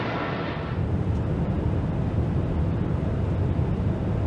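Boeing 747-8's four turbofan jet engines at takeoff power, heard from the ground as a steady, deep rumble while the jet climbs away.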